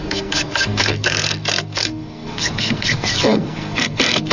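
Hammer blows nailing wooden battens and plywood formwork panels together, a quick run of about five strikes a second, a brief pause, then another run, over a faint low engine hum.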